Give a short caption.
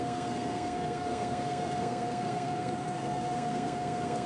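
Volvo B7TL double-decker bus's drivetrain heard from the lower saloon.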